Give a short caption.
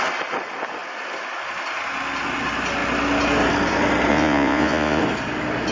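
A two-axle diesel shunting locomotive passes close, its engine running, hauling a train of covered boxcars that roll over the track.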